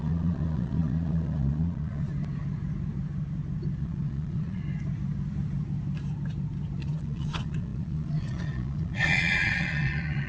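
Toyota car's engine idling steadily, heard from inside the cabin as a low rumble. A few light clicks come in the second half, and a brief hiss near the end.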